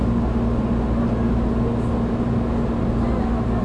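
Steady hum of a stationary JR Kyushu 415 series electric train's onboard equipment, heard inside the cab, with a constant low tone and an even rumble beneath it.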